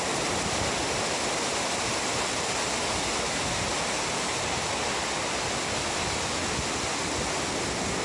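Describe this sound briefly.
Ocean surf: waves breaking in a steady, continuous wash with no distinct single crashes.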